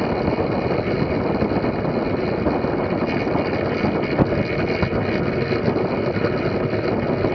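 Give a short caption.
Steady rush of wind over an action camera's microphone, mixed with the hum of track-bike tyres rolling at speed on the velodrome track.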